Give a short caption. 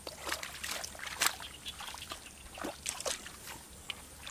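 Hands splashing and sloshing in shallow muddy water while groping for fish: a steady run of irregular splashes and slaps, some short and sharp.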